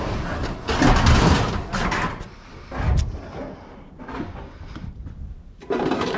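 Scrap sheet-metal appliance panels being pulled out of a van and tossed onto the ground. Rattling clatter, a heavy thump about three seconds in, then more clattering near the end.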